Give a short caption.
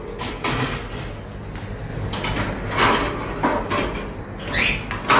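Metal wire birdcage rattling and clanking in several bursts as it is handled and its parts are pulled about.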